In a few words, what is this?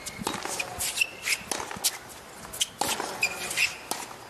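tennis rally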